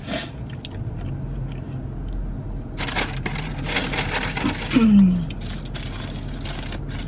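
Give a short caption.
Close-up chewing and crunching of a Wendy's Loaded Nacho sandwich topped with crispy corn: repeated crunchy bites and wet mouth sounds.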